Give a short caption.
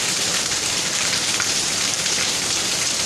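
Heavy rain falling steadily, a dense even hiss of drops on the ground and rooftops.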